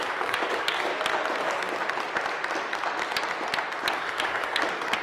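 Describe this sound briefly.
Wedding guests applauding, many people clapping together.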